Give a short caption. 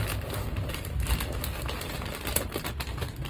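Newspaper crinkling and crumpling and masking tape tearing as a shoe is wrapped and masked off.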